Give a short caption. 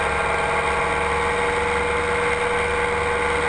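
Ultralight aircraft's engine and propeller running at a steady cruise: a constant drone that holds one pitch, with air rushing over the camera's microphone.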